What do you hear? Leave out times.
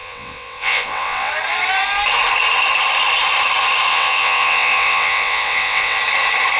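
Sound decoder of a Roco model of the SNCF BB 67349 diesel locomotive playing through its small onboard speaker.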